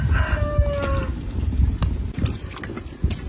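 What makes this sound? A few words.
rooster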